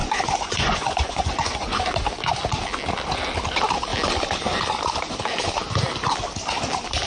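Horses' hooves clip-clopping under riders, an uneven run of short clops a few to the second.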